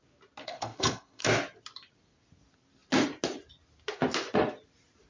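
A series of sharp plastic clicks and knocks from handling a USB phone charger: the cable being plugged into the charger and the charger pushed into a power strip socket. The knocks come in two clusters, about a second in and again around three to four and a half seconds in.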